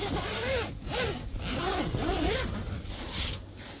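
Zipper on a camper's fabric window cover being pulled open in several quick strokes, a soft rasp whose pitch rises and falls with the speed of each pull.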